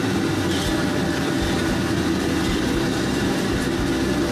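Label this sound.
machine noise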